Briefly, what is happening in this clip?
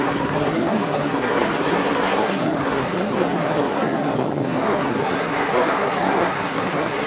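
Steady wind rushing over the microphone at an open car window, with the road noise of the moving car underneath.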